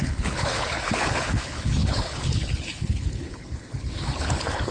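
Wind buffeting the microphone in irregular low gusts, stronger in the first couple of seconds, with small waves lapping at the shoreline underneath.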